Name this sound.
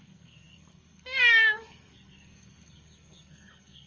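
cat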